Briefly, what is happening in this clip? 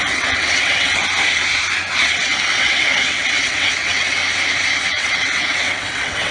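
DB500 Dustless Blaster wet abrasive blasting: a loud, steady hiss of water and 40/70 crushed glass jetting from the nozzle onto an HQ Holden guard, stripping the paint back to bare metal, with a couple of brief dips as the nozzle moves.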